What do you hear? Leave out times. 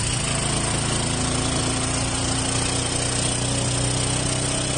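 A motor vehicle's engine running steadily while riding, heard from on board, its pitch shifting a little with speed.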